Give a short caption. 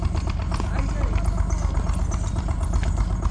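A small engine running steadily at idle, with faint voices in the background.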